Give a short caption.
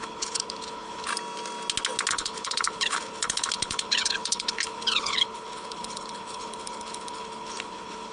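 A ball-peen hammer tapping a steel band clamped around a wooden stump, seating the band as it is drawn tight.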